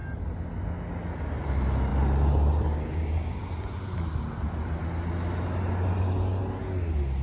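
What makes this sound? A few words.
crossing bell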